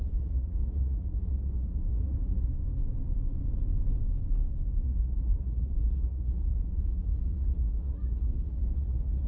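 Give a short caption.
Steady low rumble of a car's engine and tyres on the road, heard from on board the moving car.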